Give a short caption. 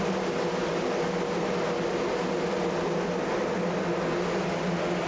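Spray booth exhaust fan running with a steady hum and rushing noise. Over it, an HVLP spray gun gives short hissing bursts of spray.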